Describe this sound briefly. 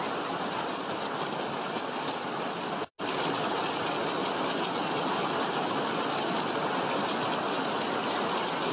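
Small waterfall rushing steadily over rocks, a dense even splashing noise.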